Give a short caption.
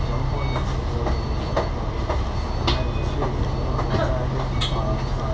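Steady low drone of a Cummins L9 inline-six diesel bus engine idling, heard inside the cabin of an Alexander Dennis Enviro500 MMC double-decker waiting at a stop, with scattered clicks and rattles.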